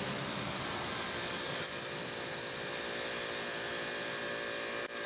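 Pressure washer running and spraying water: a loud, steady hiss of the jet over the steady hum of the washer's pump motor, with a brief dip about four and a half seconds in.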